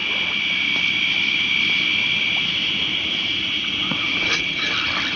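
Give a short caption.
Steady, high-pitched chorus of night insects.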